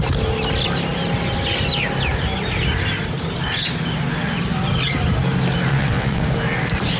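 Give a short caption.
Birds calling in many short chirps and clucks over a steady low hum.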